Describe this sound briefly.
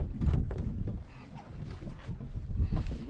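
Wind buffeting the microphone aboard a small boat at sea, with repeated knocks and clatter on deck.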